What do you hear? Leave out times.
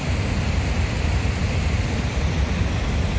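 Floodwater rushing strongly and steadily out of an overflowing reservoir: a loud, even roar of water.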